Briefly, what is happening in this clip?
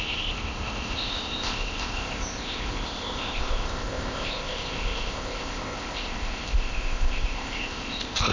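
Birds calling and chattering.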